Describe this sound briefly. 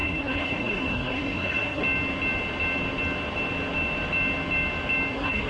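Railroad grade-crossing warning bell ringing in quick, even rings over a steady low rumble.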